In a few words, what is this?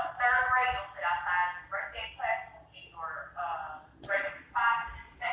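voice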